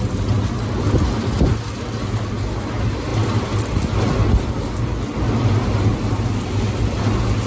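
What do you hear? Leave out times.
Heavy rain falling steadily, with scattered sharp taps and a steady low hum underneath.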